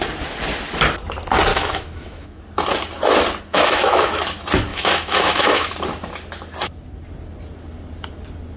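Rustling and crinkling in several bursts as a satin ribbon is untied from a cardboard gift box and the box is opened, with a sharp knock about a second in, the loudest sound.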